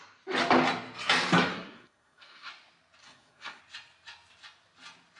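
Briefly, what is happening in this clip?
The engine crane's steel arm section is slid and shoved into the steel channel of its base frame, scraping metal on metal in four or five loud pushes.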